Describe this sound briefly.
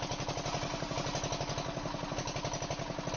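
Diesel generator engine running steadily, a fast, even knock of firing strokes. It had refused to start because of a slight leak at the injector nozzle's washer, and the nozzle has now been tightened.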